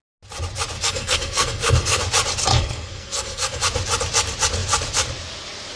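Raw potato being grated on a flat metal hand grater over a steel pot, in quick, even scraping strokes, several a second, with one louder knock about halfway through. The strokes stop shortly before the end.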